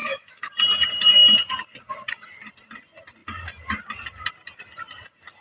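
Rock pigeons pecking seed from a shallow dish: a rapid, irregular run of small beak clicks and taps.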